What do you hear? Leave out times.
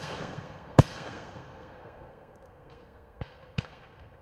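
Aerial firework shells bursting.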